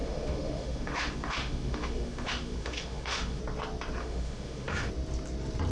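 Metal spoon clinking and scraping against an aluminium pan and a china plate while scooping out sticky cocada, about a dozen light, irregular clicks.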